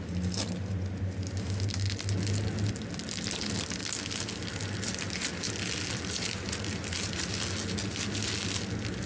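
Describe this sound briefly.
Slime being squeezed, stretched and poked by hand, giving crinkly, crackling squishes.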